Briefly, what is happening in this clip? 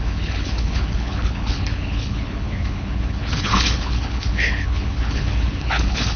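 German Shepherd puppies playing, with a few short, sharp yips now and then.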